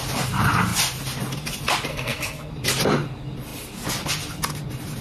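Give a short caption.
Soft rubbing and handling noises of a hand on a laptop's plastic palm rest and touchpad.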